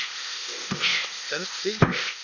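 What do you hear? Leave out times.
Food sizzling and frying in a large steel wok-style pan.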